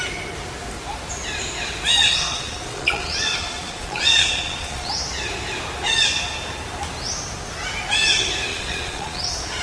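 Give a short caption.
Forest birds calling over and over.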